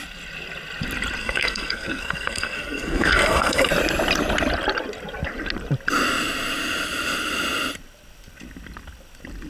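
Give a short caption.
Scuba diver breathing through an open-circuit regulator. Each breath is an even hiss on the inhale.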